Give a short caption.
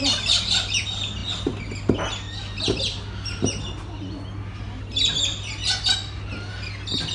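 Small birds chirping and twittering in quick bursts of short high notes, with a few soft knocks in between.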